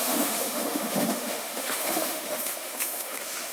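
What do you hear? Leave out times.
A horse wading through a shallow river, with irregular splashing and sloshing of water around its legs.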